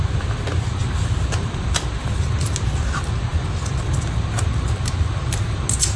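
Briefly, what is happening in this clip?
Hands handling washi tape and paper on a desk: soft scattered ticks and rustles.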